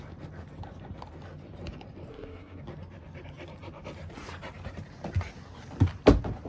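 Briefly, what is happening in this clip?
Akita dogs panting while chewing and tearing a cardboard sheet, with scattered crackles from the cardboard.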